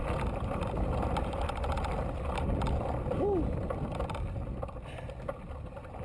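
Mountain bike rolling fast down a dirt trail: knobby tyre rumble and wind noise on the bike-mounted camera's microphone, with rattles and clicks from the bike over the bumps. A short squeal rises and falls in pitch about three and a half seconds in, and the noise eases off toward the end as the bike slows.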